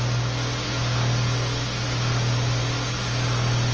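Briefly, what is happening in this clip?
Gas torch flame burning with a steady hiss and a low hum, heating a crucible to melt fine silver for casting.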